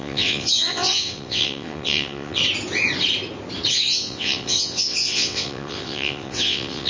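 Pet parakeets, a large Alexandrine and a smaller ringneck, chattering in a rapid run of short, high chirps and squawks.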